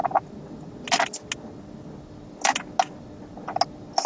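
Sharp clicks and small metallic clinks, about half a dozen spread over a few seconds, from pliers working at the end of a plastic 12-gauge shotgun shell held over a glass jar.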